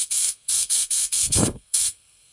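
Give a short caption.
Compressed-air blow gun on an air hose firing short blasts of air.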